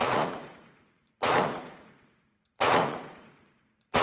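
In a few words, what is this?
pistol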